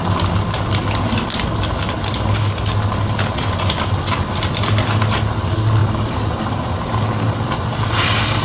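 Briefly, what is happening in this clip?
Curry paste and vegetables stir-fried in a metal wok: a spatula scrapes and taps against the pan in irregular clicks over a steady low hum.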